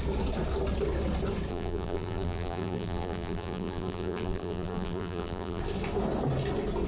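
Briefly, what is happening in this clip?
Water splashing and pouring in plastic basins and a bucket as leafy greens are rinsed and swished by hand, with a few short louder splashes.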